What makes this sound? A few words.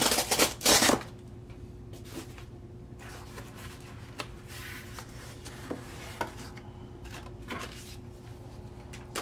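cardboard box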